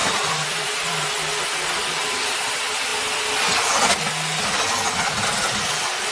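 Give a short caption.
Electric jigsaw mounted in a homemade saw table, running steadily as its blade cuts 10 mm plywood blanks.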